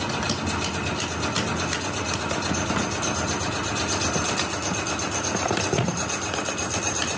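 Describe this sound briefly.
Metal hand-tool work on a cast-iron pump housing: a steady, dense rasping with very fast ticking.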